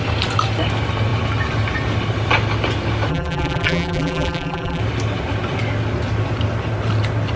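Chopsticks and a spoon clicking now and then against a plastic takeout bowl during eating, over a steady low hum.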